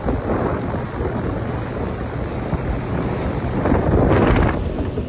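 Wind buffeting the microphone aboard a motorboat under way, over the steady low drone of its engine; a louder gust comes about four seconds in.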